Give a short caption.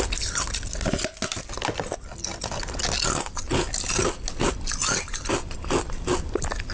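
Biting and chewing of brittle white, porous ice.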